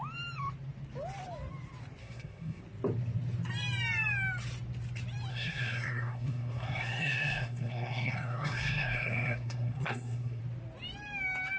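Several hungry stray kittens and cats meowing at feeding time, begging for food. Their high-pitched calls rise and fall, a few at first, then many overlapping from about three and a half seconds in. A steady low hum runs underneath, with a sharp click about nine and a half seconds in.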